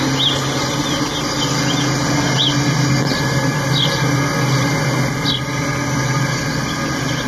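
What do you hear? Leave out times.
Freight cars rolling past over a grade crossing: a steady rumble of wheels on rails, with short high chirps now and then.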